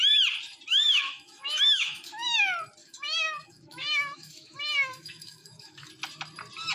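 Indian ringneck parakeet imitating a cat's meow, about seven meows in a row, each rising and then falling in pitch. A few short, sharp calls follow near the end.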